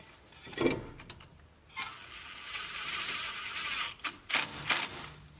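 Makita cordless impact driver spinning a brake rotor retaining screw into the hub: a steady high whir for about two seconds, then a few short trigger bursts to snug the screw down.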